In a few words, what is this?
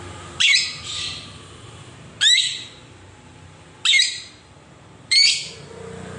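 lovebird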